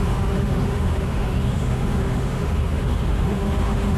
Chem. de Memard, Aix-les-Bains, France - Les abeilles
Entre deux ruches du rucher du jardin vagabond à Aix-les-bains les abeilles sont en pleine collecte et font d'incessants aller retour vers les fleurs, quelques oiseaux dans le bois voisin.
Auvergne-Rhône-Alpes, France métropolitaine, France